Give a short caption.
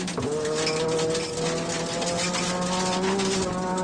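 Rally car engine heard inside the cabin, held at high revs on a gravel stage.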